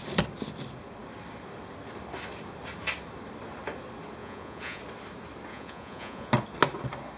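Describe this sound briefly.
Irregular knocks, clicks and rattles of plastic equipment cases and cords being handled, a few sharp single knocks among lighter taps.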